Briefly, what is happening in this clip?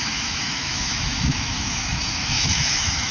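Steam locomotive C61 2 working slowly under steam: a steady hiss of steam with irregular, unhurried exhaust chuffs, a low rumble, and a few sharper knocks from the running gear.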